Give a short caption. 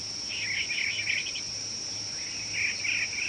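Steady high-pitched drone of insects.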